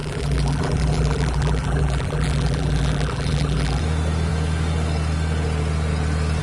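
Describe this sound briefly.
Farmall tractor's gasoline engine running steadily under way in high gear, heard from the driver's seat.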